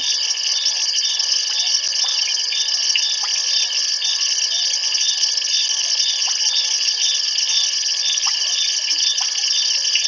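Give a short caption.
Dense night chorus of frogs and insects at a waterhole.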